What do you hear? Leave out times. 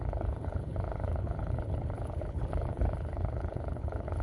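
Steady road and engine noise inside the cabin of a vehicle driving at highway speed: a constant low rumble with tyre hiss over it.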